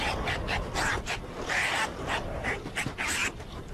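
Honey badgers in a courtship scuffle, giving short harsh calls in a quick, irregular string of about three a second.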